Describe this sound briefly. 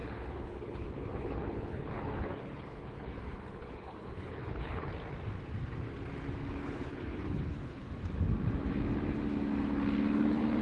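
Three de Havilland Tiger Moth biplanes flying past in formation, their four-cylinder inline piston engines and propellers droning together.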